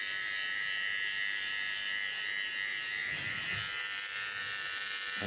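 Steady high-pitched electric buzz of a small motor running without a break, with a short soft low sound about three seconds in.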